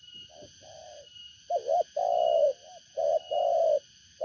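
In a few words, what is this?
dove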